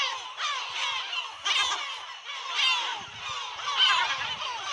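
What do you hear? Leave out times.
A colony of gulls calling all at once: a dense, unbroken chorus of many overlapping calls.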